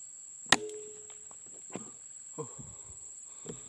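A single shot from an uklik (PCP) air rifle just under half a second in: a sharp crack with a short metallic ring after it. A few softer knocks follow over the next three seconds, over a steady high insect drone.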